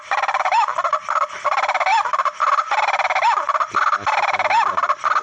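White-breasted waterhen (terwok) calls: a rapid, continuous run of croaking calls with a short rising-falling note recurring about every second and a bit, the call used to lure the birds in.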